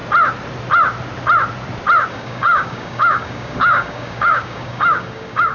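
An animal, most likely a bird, calling over and over in a steady series, about two short rising-and-falling cries a second; the calls stop near the end.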